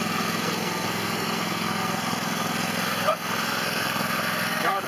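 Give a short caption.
A riding lawn tractor's gasoline engine on a cold start in freezing weather: a brief crank on the key.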